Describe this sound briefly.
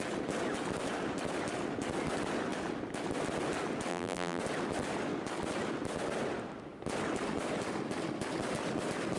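A 100-shot 30 mm compound firework cake firing a dense, rapid run of shots, the launches and bursts following one another almost like machine-gun fire.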